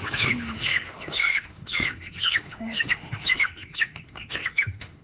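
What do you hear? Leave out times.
Three-week-old Cornish Cross broiler chicks peeping and squawking in quick, overlapping high calls as one is grabbed out of the brooder and held.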